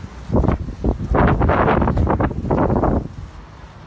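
Wind buffeting a phone microphone, in loud uneven gusts that ease off near the end.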